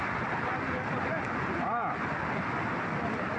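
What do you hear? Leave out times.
Floodwater rushing over a road in a steady, loud roar.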